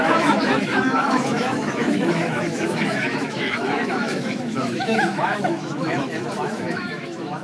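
Many people talking at once in indistinct, overlapping chatter that eases off a little towards the end.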